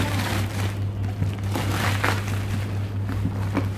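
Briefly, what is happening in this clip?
Clear plastic wrapping crinkling and rustling in several irregular bursts as it is pulled off a cardboard box.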